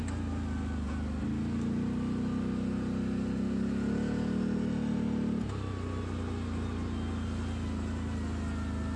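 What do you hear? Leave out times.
CFMoto CForce 1000 ATV's V-twin engine through an Akrapovic exhaust, ridden hard.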